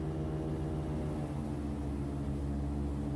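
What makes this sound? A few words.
airboat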